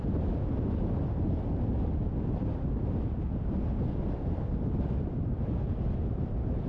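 Steady, loud low rumble of wind buffeting the microphone.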